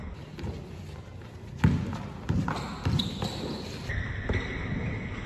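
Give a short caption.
Basketball game in a gym.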